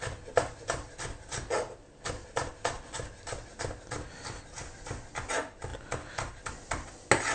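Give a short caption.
Chef's knife dicing a bell pepper on a wooden cutting board.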